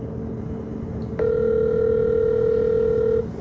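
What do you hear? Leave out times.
Ringback tone of an outgoing phone call waiting to be answered.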